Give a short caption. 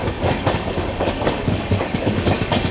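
Passenger train running along the track, heard from an open door of a coach.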